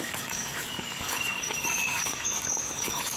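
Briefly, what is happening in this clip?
Clicks and light knocks of a metal multi-tool being handled and pushed into a nylon pouch. Behind them are a steady high whine and faint high gliding calls.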